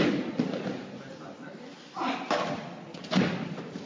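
Heavy battle ropes slammed against a gym floor, giving sharp smacks at the start, about two and a half seconds in and, loudest, shortly after, each preceded by a short shout from a man's voice.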